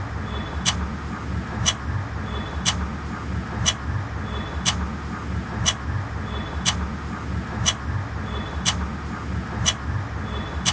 Hi Friends!
This is a sound of a wall clock ticking in my house which was recorded on zoom recorder.
Hope you can use it.
Thank you
Rohan.
Ambience, Clock, wall-clock, Ticking, Indoors, Room